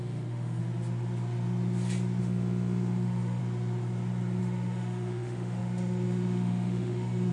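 Hamilton Beach microwave oven running a heating cycle with a steady low hum.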